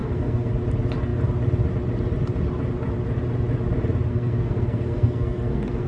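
A steady, low mechanical hum with a few fixed tones, like a motor running, with a few faint ticks.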